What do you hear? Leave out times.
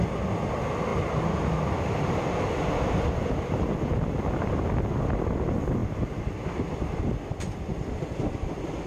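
Express train running, heard from an open coach doorway.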